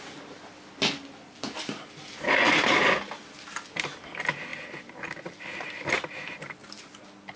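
Clicks and a short clatter of small hard plastic parts being handled, with the loudest rattle about two and a half seconds in: a hair clipper and its attachment combs being picked up and readied before a 6 mm guard comb is fitted.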